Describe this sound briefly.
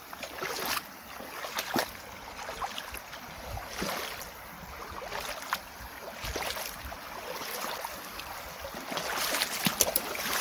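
Small shallow stream flowing over a sandy bed, a steady rush of water.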